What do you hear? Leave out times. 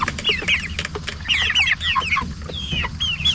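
A flock of Cornish Cross broiler chickens calling continuously: many short, high, falling peeps mixed with clucks.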